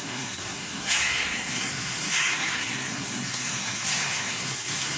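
A vehicle on the move: a steady low engine hum under road and wind noise, with a few louder hissing surges.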